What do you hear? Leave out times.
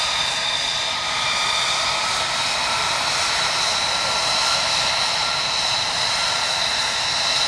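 F-35A Lightning II's single Pratt & Whitney F135 turbofan running at ground idle: a steady, loud jet whine with high-pitched tones that waver slightly.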